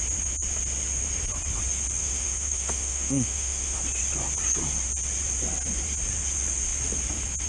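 Steady high-pitched chorus of night insects, crickets, with a faint low hum underneath.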